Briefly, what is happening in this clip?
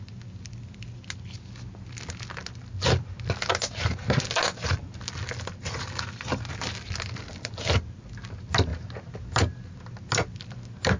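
Fingers poking, pressing and stretching a thick neon green clay slime, making sharp sticky pops and crackles.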